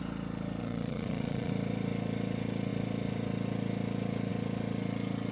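Predator 2000 inverter generator's small single-cylinder four-stroke engine running steadily under a light load of about 200 watts, a little louder from about half a second in.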